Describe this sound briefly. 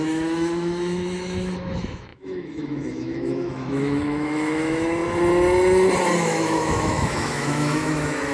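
Rotax 125cc two-stroke kart engine running on track, its pitch climbing steadily as the kart accelerates and dropping each time it lifts off, several times over.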